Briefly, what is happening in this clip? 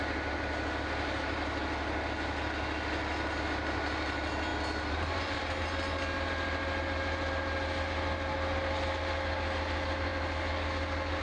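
TGM4 shunting diesel locomotive with hydraulic transmission running under load as it hauls a string of freight wagons past.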